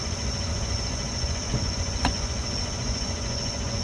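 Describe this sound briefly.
A steady, even high-pitched chorus of insects such as crickets, over a low steady rumble from the pickup truck idling, with a few faint scattered clicks.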